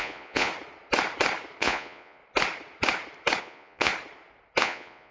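Springfield Echelon 9mm pistol fired in a rapid string of about a dozen shots, roughly two a second at an uneven pace, each sharp crack trailing off briefly before the next.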